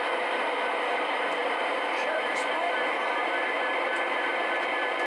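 Model trains running on a large layout: a steady whirring of motors and wheels on track, with a few faint ticks.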